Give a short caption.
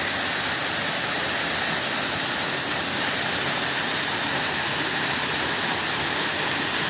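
Waterfall: water pouring over rocks in a steady rush.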